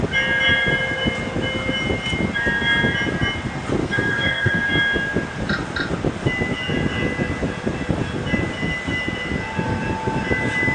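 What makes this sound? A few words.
rumble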